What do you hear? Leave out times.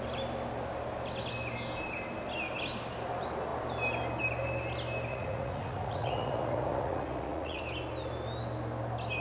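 Songbirds singing in spring woodland: many short chirping and whistled phrases, repeated all the way through, over a steady low hum.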